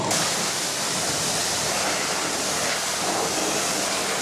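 High-pressure washer wand spraying water onto a combine harvester: a steady loud hiss of the jet. It starts abruptly a moment in, as a machine hum cuts off.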